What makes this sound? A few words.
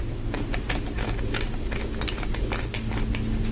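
binoculars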